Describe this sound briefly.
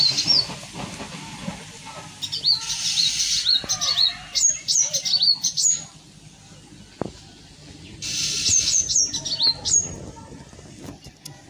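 Small birds chirping.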